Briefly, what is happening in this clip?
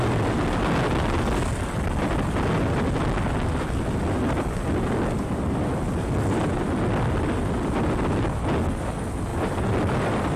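Loud, steady wind rush over a phone's microphone on a moving motorcycle, with the motorcycle running underneath.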